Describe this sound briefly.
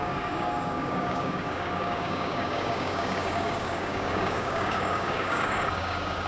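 Steady rumble and hum of road traffic, with no distinct events.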